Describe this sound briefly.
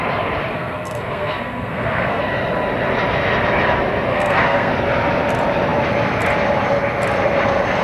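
Dassault Falcon 7X business jet on final approach, its three Pratt & Whitney Canada PW307A turbofans at low landing power giving a steady jet rush with a whine whose pitch slides slowly lower.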